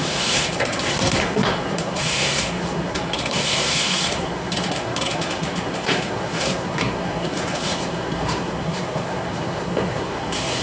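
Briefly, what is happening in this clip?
BMX bike being ridden through tricks: the rear hub's freewheel ratchets in runs of rapid clicks. A few sharp knocks of the tyres landing on the floor stand out.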